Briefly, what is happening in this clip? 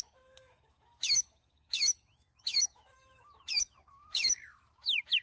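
White-rumped shama (murai batu) calling.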